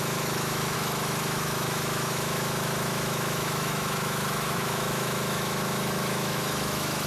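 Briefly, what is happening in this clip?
Small single-cylinder air-cooled diesel engine on a portable material hoist, running steadily with an even clatter while the hoist's bucket is worked up and down the mast.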